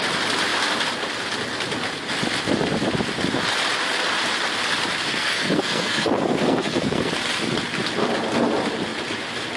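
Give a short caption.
Thunderstorm.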